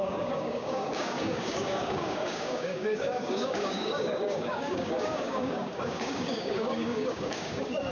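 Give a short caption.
Squash ball hits.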